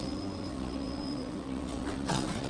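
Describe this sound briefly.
Interior sound of a Kawasaki–CRRC Sifang C151B metro car: a steady low hum and drone with a constant tone that drops out now and then.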